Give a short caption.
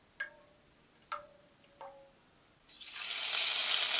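Batter-coated shepherd's purse deep-frying in hot oil in an aluminium pot, a loud crackling sizzle.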